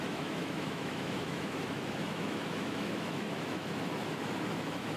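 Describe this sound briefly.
Single-engine light aircraft's piston engine and propeller running steadily in flight, heard from inside the cabin as a loud, even drone with a constant engine hum.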